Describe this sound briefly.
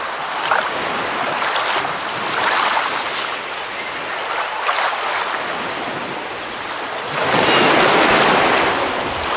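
Ocean surf: waves breaking and washing in, a continuous rushing that swells and ebbs.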